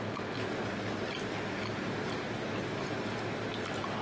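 A person chewing a mouthful of beef stir-fry rice bowl, heard as a few faint, scattered mouth clicks.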